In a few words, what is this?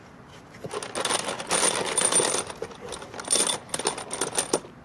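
bolts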